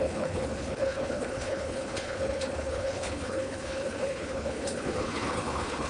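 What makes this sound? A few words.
gas burner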